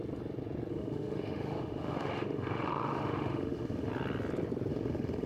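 M2R 140 pit bike's single-cylinder four-stroke engine running out on the track, its revs rising and falling three times as the rider accelerates and backs off, growing slightly louder as the bike approaches.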